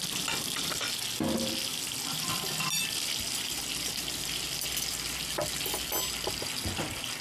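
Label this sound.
kitchen tap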